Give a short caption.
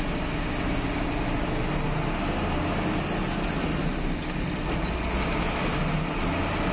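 Truck engine and road noise heard from inside the cab while driving, the engine note rising and falling in slow glides as the speed changes.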